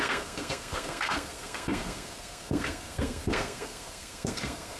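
Footsteps crunching and scuffing over debris on a concrete floor, about seven uneven steps.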